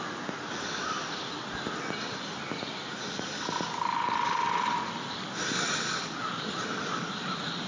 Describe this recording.
Vassar Farm, mild winter day after fresh snow, snowshoeing through woods: woodpecker, dripping snowmelt from trees, distant birds, cars